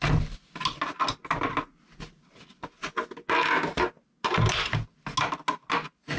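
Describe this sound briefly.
Hard plastic parts of a cartridge display being handled: irregular clicks, knocks and scrapes as a plastic clip and cartridge are worked into the display's slot and the plastic frame is moved in its cardboard box. A few scattered clicks come first.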